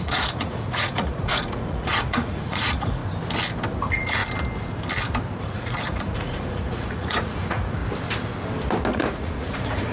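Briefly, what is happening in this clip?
Hand ratchet wrench clicking in short, uneven runs of strokes as a terminal nut is tightened.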